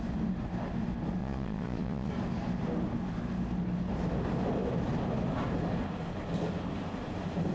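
Running noise of a JR East 485 series electric train heard from inside the car at speed: a steady rumble of wheels on rail with a constant hum. About halfway through it turns into a rougher, slightly louder rumble.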